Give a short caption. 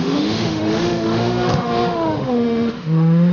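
Drift car engine revving hard, its pitch swinging up and down again and again as the car slides with its tyres spinning and squealing.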